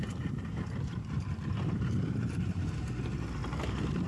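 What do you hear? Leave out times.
Small fishing boat's engine running steadily with a low rumble.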